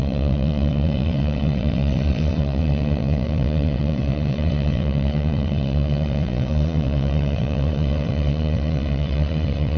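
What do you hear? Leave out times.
Diesel engines of squid-fishing boats running under way, a steady low drone with a constant hum.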